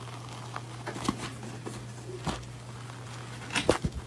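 Light handling noises, a few soft clicks and rustles, as a brown fabric pouch is held open and a cat paws at it, over a steady low hum.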